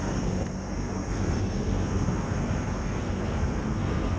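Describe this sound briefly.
2016 Polaris Sportsman 570 ATV's single-cylinder engine running under way, its pitch rising and falling with the throttle.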